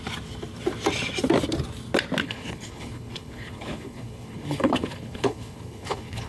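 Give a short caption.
Handling noise as an amplifier power wire and its fuse holder are moved around and laid against parts of a car's engine bay: scattered light knocks, clicks and brief scrapes at an irregular pace.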